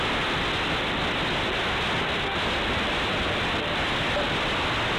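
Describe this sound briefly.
Loud, steady static-like hiss, unchanging throughout, with no distinct events in it.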